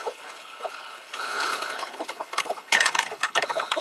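A few soft hen clucks, then rustling. About three seconds in comes a quick run of clicks and knocks as the wooden, chicken-wire coop door is pulled shut and its metal latch is worked.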